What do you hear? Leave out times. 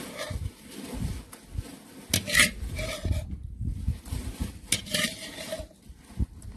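A metal skimmer scraping against a frying pan as onions, potatoes and tomatoes are stirred, in irregular strokes.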